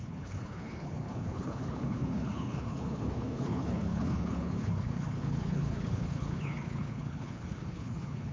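Steady rumble of road traffic, swelling in the middle as a vehicle passes, with a short high falling squeak about two-thirds in.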